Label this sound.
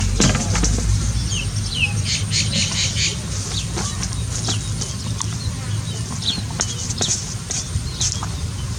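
animal chirps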